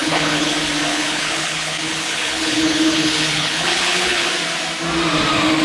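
Small FPV tricopter drone in flight, its motors and propellers whining steadily, the pitch wavering slightly as the throttle changes.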